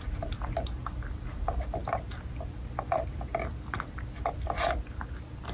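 Cat chewing small crunchy Ciao Churu Bits treats from a bowl: a faint, irregular run of crunches and mouth clicks, the loudest about four and a half seconds in.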